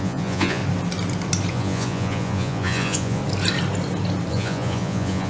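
Thin stream of water trickling from a straw in a plastic bottle into a glass jar, with faint drips and small clicks, over a steady low hum.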